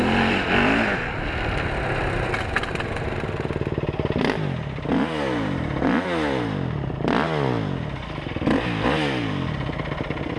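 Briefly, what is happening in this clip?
Four-stroke single-cylinder dirt bike engines (a KTM SX-F 250 and a Yamaha WR450F) running and revving, the pitch rising and falling over and over as the bikes are ridden across grass.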